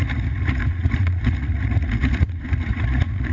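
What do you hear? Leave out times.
Steady low rumble of wind and vibration on a bike-mounted GoPro as a cyclocross bike rides a dirt singletrack, with tyre noise and occasional knocks over bumps.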